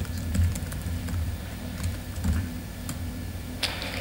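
Typing on a MacBook Pro laptop keyboard: a run of faint, irregular key clicks as a command is typed, then one louder keystroke near the end as it is entered.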